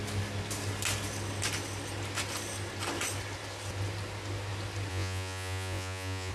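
Seasoning being shaken over a pan of bechamel sauce: about half a dozen sharp clicks and taps over a steady low hum.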